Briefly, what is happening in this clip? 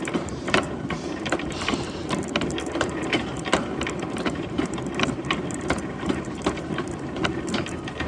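Shopping cart rattling steadily as it is pushed over pavement, its wheels and wire frame giving off a constant stream of small clicks and knocks.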